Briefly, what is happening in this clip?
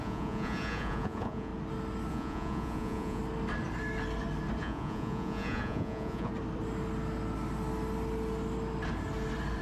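ASV RT-40 compact track loader's diesel engine running steadily, with a steady whine over a low rumble, heard from inside the cab as the machine drives and manoeuvres.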